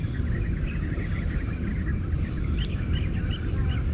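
Outdoor ambience: many short, high chirps from small wild animals over a steady low rumble.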